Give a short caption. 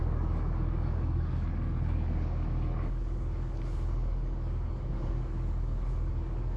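Farm tractor engine running steadily with a low hum.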